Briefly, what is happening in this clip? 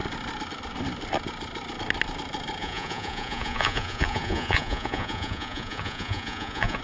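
Off-road enduro motorcycle engine running steadily at low revs.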